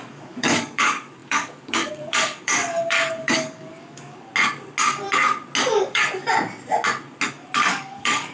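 Steel ladle scraping and clinking against a steel kadai while stirring cashew nuts, a quick run of sharp scrapes and knocks about two or three a second.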